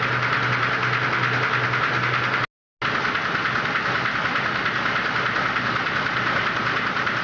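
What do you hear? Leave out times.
M-fold paper towel folding machinery running with a steady, dense mechanical drone.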